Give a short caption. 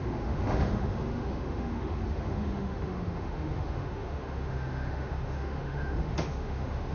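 Interior of an Alexander Dennis Enviro500 Euro 5 double-decker bus running, heard from the lower deck.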